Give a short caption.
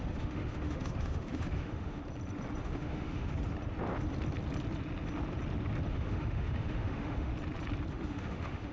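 Riding noise of a homemade 72 V, 3000 W electric downhill bike on a dirt and gravel path: a steady low rumble from the tyres and the moving air, with rattling and a faint steady hum.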